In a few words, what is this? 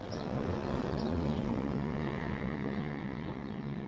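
bird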